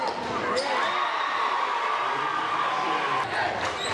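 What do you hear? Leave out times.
Indoor basketball game: a ball dribbling and bouncing on a hardwood gym floor, with shouting voices from fans and players throughout and a few held calls or squeaks, echoing in the gym.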